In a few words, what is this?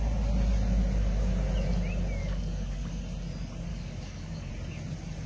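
rumble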